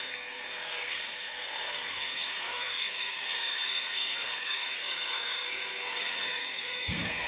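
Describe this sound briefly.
Electric dog clippers with a comb attachment buzzing steadily as they cut through the dog's coat.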